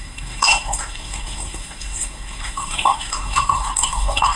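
Flaxseed infusion (water with flax mucilage) poured from a small brown glass bottle into a glass: a sharp click about half a second in, then faint, irregular trickling and gurgling.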